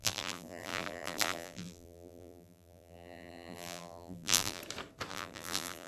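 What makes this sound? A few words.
handling noise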